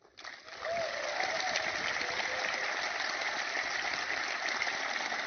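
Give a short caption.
An audience applauding.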